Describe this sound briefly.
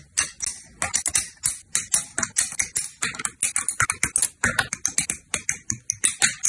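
Hobby nippers snipping plastic model-kit parts off their runners, a rapid, continuous run of sharp clicks and snaps.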